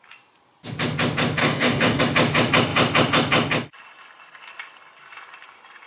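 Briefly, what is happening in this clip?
Small hammer tapping rapidly on a metal projector part.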